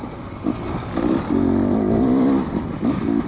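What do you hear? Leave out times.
Enduro motorcycle engine being ridden hard on a rough climb.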